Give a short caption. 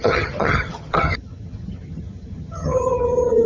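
A dog scuffling playfully on a quilted blanket.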